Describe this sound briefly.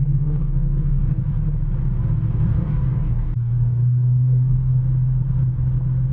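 Bass boat's outboard motor powering the boat up to running speed, with water rushing along the hull.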